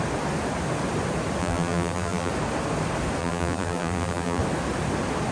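Waterfall: a steady, unbroken rush of falling water, fullest in the low and middle range.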